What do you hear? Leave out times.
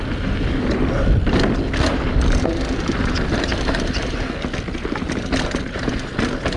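Mountain bike riding down a dirt bike-park trail: continuous tyre noise on dirt with a low rumble, and frequent clattering knocks and rattles from the bike over bumps.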